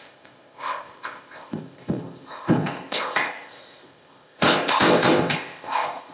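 Metal clanking and knocking as a shaft collar is worked onto a rod under a rack fitting: a few scattered knocks, then a loud cluster of clanks about four and a half seconds in.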